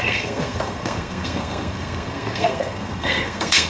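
A swinging plastic water bottle on a string striking a player, heard as one sharp smack near the end over quiet room sound.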